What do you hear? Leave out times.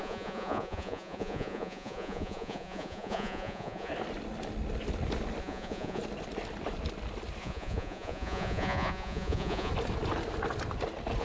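Enduro mountain bike riding down a rough trail: wind buffeting the action camera's microphone, tyres on dirt and stones, and the bike clattering with many sharp knocks over bumps.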